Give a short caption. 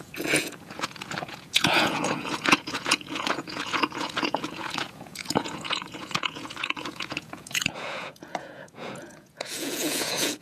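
Close-miked eating of rice and pork kimchi stew.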